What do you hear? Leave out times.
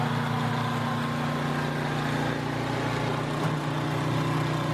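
Two-stage snowblower's engine running steadily at working speed while the machine throws snow out of its chute.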